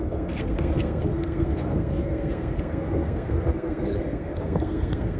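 Road and engine noise inside a moving vehicle's cabin: a steady low rumble with a constant hum and a few faint clicks.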